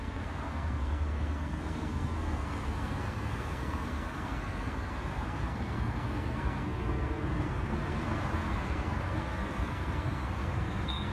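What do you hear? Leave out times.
City road traffic: a steady stream of cars and vans driving past on a multi-lane street, a continuous rush of engine and tyre noise that swells a little as vehicles go by.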